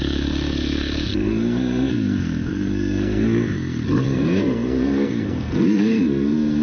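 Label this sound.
dirt bike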